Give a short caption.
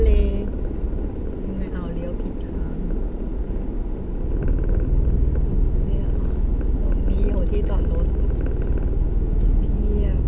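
Car cabin noise while driving: a steady low rumble of engine and tyres heard from inside the car.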